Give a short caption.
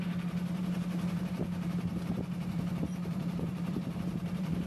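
A boat's inboard engine running steadily with an even low drone.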